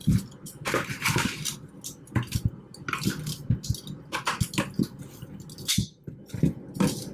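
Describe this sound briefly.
Metal kitchen tongs turning raw chicken drumsticks in an oily spice marinade in a bowl: irregular wet squelches and clicks of the tongs against the meat and bowl.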